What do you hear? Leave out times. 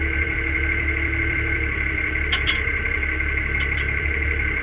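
New Holland T6050 tractor engine running steadily while pulling a plough, heard from inside the cab, with a constant high whine over a deep low rumble.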